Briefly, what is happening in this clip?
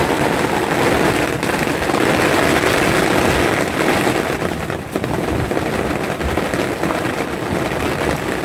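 Rain falling hard on a tent's fabric, heard from inside the tent as a steady, dense hiss of drops.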